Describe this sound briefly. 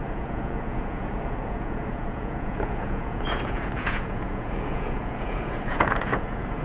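Steady background noise with a low hum, broken by a few light taps and scrapes from the wooden ruler and pencil on paper.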